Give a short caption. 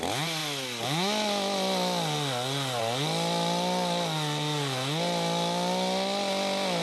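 Two-stroke chainsaw cutting through a fallen log.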